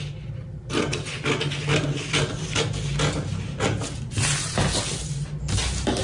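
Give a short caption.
Scissors snipping through pattern paper.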